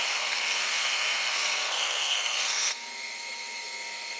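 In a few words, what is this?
TIG welder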